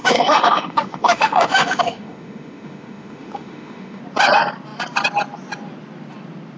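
Chicken clucking in two bursts of rapid clucks, heard over a video call's audio: one about two seconds long near the start, and a shorter one about four seconds in.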